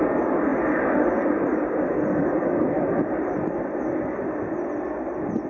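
Four Pratt & Whitney PW4056 turbofans of a Boeing 747-400 at take-off power during the take-off roll: a steady jet-engine roar that slowly fades as the airliner moves away.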